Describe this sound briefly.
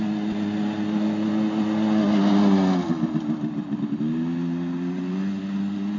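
Engine of a 100cc Quadzilla quad bike running as it is ridden across grass, holding a steady pitch.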